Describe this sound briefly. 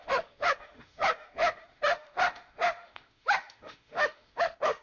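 Young German Shepherd barking protectively. It gives a few single barks.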